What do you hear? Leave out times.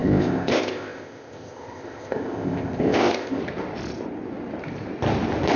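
Firecrackers going off.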